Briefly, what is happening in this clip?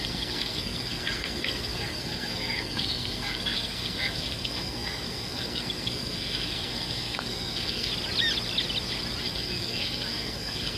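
Outdoor bush ambience.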